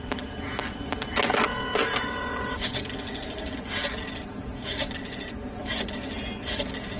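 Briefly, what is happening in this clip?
Telephone handset lifted with a few sharp clicks.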